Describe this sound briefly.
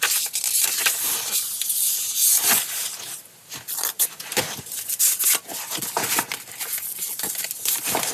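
Paper pages of a handmade junk journal being turned and handled: many short, irregular rustles and flicks of paper, with tags and inserts slid out of pockets.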